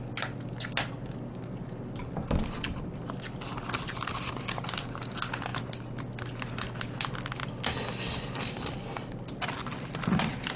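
Crinkling and crackling of the plastic film lids being peeled off Hetbahn microwavable rice tubs, with scattered clicks of a spoon and chopsticks against ceramic bowls.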